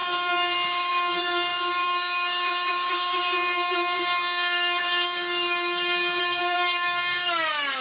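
Corded oscillating multi-tool with a triangular sanding pad running steadily as it sands the boat's hull around the transducer hole, a high, even buzz over a gritty hiss. Near the end it is switched off and its pitch falls as it winds down.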